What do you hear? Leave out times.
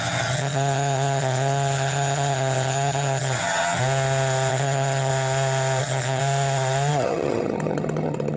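Huztl MS660-clone two-stroke chainsaw in a chainsaw mill, ripping a large cherry log at full throttle.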